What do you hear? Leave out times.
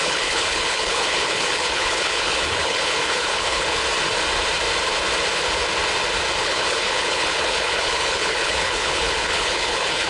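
Black Cat Titanium Fountain firework burning.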